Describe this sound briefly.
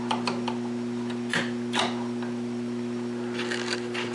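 A few light clicks and taps from handling around the TV cabinet and its wiring, over a steady low electrical hum.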